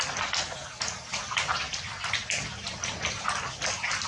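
Rain dripping onto wet leaves and ground: many small, irregular taps, a few noticeably sharper than the rest.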